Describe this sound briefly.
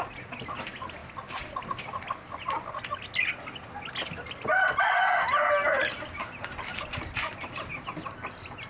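Kandhari Aseel hen and her half-grown chicks calling while they feed.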